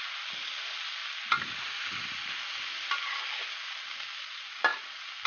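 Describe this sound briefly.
Tempeh in sweet soy sauce sizzling in a wok while a metal spatula stirs it. The steady sizzle is broken by sharp scrapes and clinks of the spatula on the pan at irregular intervals.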